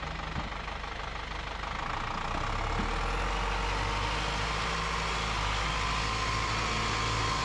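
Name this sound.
tractor engine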